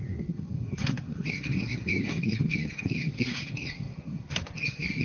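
Low, steady rumble of a safari vehicle's engine running. Over it a bird calls in quick runs of short chirps, several a second, from about a second in and again near the end, with a couple of faint clicks.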